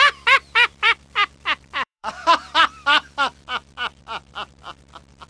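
A person laughing heartily in a long run of 'ha-ha' bursts, about three a second. The laughter breaks off for a moment about two seconds in, then goes on and grows fainter toward the end, over a low steady hum.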